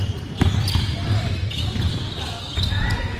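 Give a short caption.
A basketball bouncing on a hardwood gym floor during play, with voices of players and onlookers in a large gym.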